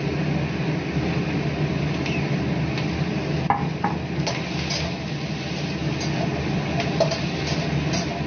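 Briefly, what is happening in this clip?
Metal slotted spatula scraping and clinking against a stainless steel wok in irregular strokes while onion and shrimp sizzle as they are stir-fried.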